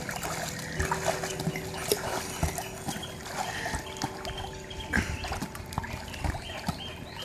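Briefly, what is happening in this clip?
Swimming-pool water splashing and sloshing as a Blue Heeler and a woman bat a beach ball back and forth, with short sharp slaps of the ball and small vocal noises from the dog.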